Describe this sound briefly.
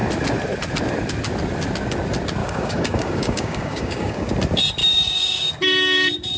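Steady rolling and rattling noise of moving vehicles with rapid clattering clicks.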